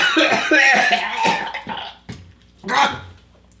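A man coughing and sputtering, a harsh run of coughs for about two seconds and then one more cough about a second later, from choking on a gulped drink of raw egg and scotch.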